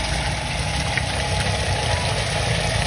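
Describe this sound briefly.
Heavy rain pouring steadily onto dry leaves and puddled ground.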